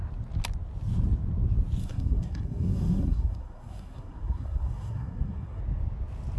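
Low rumble of wind and handling noise on the camera's microphone, with a sharp knock about half a second in and a few more near the end.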